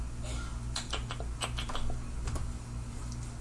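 A run of light clicks and taps, bunched in the first three seconds, as small objects are picked up and set down, over a low steady hum.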